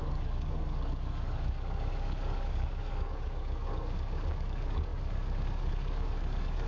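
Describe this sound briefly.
1930 Ford Model AA truck's four-cylinder flathead engine running steadily as the truck moves off slowly under light throttle, heard from inside the cab.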